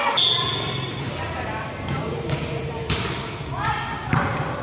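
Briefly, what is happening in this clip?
A volleyball rally: the ball is struck and lands several times, each a sharp hit, while players shout and call to each other.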